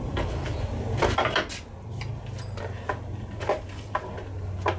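Timber battens being handled and put down, knocking against each other: a string of sharp wooden clacks, some in a quick cluster a little over a second in, over a steady low hum.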